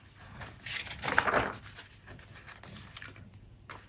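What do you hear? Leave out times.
Pages of a hardback cookbook being turned by hand: soft paper rustles and brushing swishes, a few in a row.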